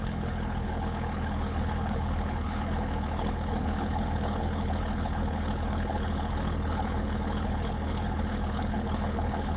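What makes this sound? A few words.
diesel engine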